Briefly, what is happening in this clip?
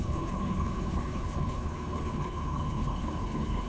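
A bus running along an elevated busway, heard from inside the cabin: a steady low rumble of drive and tyres with a whine that drifts slowly lower.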